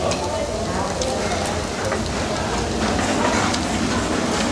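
Marinated pork galbi sizzling on a tabletop barbecue grill, a steady frying hiss, with a few light clicks and indistinct voices in the background.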